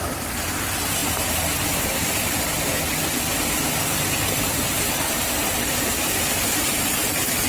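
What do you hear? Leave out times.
Steady rush of shallow water flowing along a narrow lined drainage channel, with a steady low rumble underneath.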